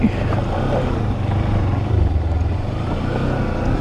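Kawasaki Versys X300's parallel-twin engine running steadily as the motorcycle rides along a dirt trail, under a haze of wind and trail noise.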